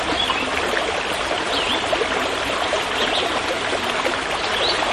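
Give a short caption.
Steady running water like a flowing stream.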